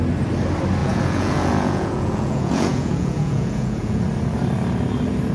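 Steady low rumble of motor-vehicle traffic, with a short sharp sound near the middle.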